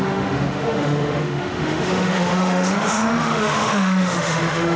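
Several banger racing car engines running and revving on the track, a steady drone of more than one engine, with pitches rising and falling around three to four seconds in.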